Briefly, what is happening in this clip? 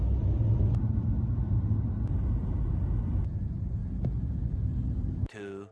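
Road noise inside a moving vehicle.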